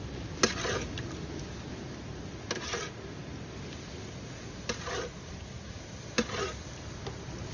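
Steady low rumble of a car's engine and road noise heard from inside the cabin, with a few sharp clicks or knocks at irregular moments.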